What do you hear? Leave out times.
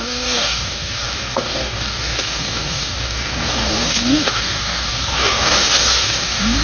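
Pork legs frying in bubbling oil and sauce in a wok.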